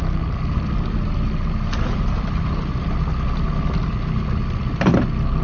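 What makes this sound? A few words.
boat motor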